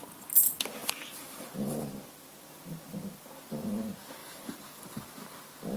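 Golden retriever giving three short, low grunts about two seconds apart as it rolls on its back, with a couple of faint sharp clicks about a second in.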